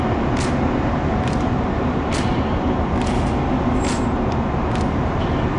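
Steady low rumble and hiss of a ship's deck, with short sharp clicks about once a second.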